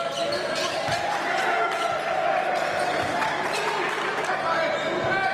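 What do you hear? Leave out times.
Basketball dribbled on a hardwood gym floor, a steady run of sharp bounces echoing in a large gym, with players' and spectators' voices throughout.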